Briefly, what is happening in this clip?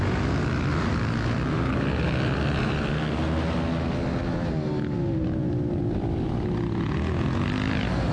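Several dirt bike engines racing together, revving up and down so their pitches overlap, rise and fall.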